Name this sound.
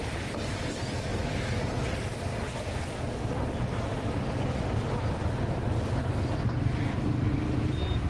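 wok burner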